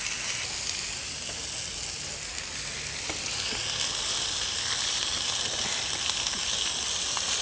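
Meat sizzling steadily on a hot braai grill, a little louder from about halfway.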